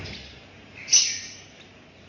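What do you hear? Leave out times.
Lovebird chick, about 17 days old, giving short, high chirping calls again and again at irregular intervals, a few of them sharper and louder.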